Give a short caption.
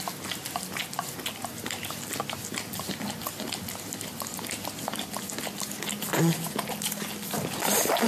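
Pit bull licking a person's face and mouth: a steady run of small wet clicks and laps.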